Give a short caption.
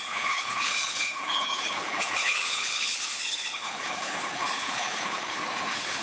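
Norfolk Southern freight train's loaded hopper cars rolling past on the rails, a steady loud rumble of steel wheels.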